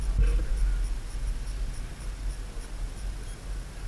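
Low rumble and scratchy rubbing on the camera's microphone as it moves, with a thump about half a second in and a faint high ticking about three times a second.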